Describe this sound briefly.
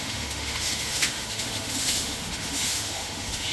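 Water running and splashing steadily as a wet dog is rinsed with water scooped from a bucket by a plastic mug, with a few faint knocks.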